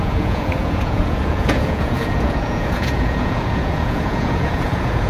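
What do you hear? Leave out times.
Steady low rumble of outdoor background noise.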